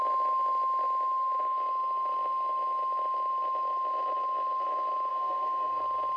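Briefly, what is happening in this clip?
NOAA Weather Radio warning alarm tone.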